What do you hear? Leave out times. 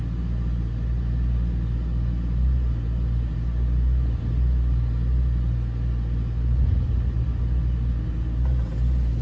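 John Deere 60D mini excavator's diesel engine running steadily under work, a deep even drone with small rises and falls in level.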